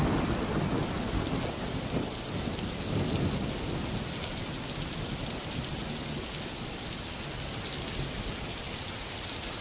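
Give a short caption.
Steady rain falling on wet brick paving.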